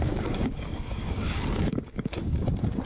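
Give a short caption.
Mountain bike riding down a rough dirt and grass singletrack: a steady rumble of tyres and wind on the microphone, with irregular knocks and rattles from the bike jolting over bumps.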